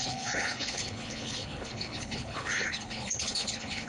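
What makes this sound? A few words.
lovebird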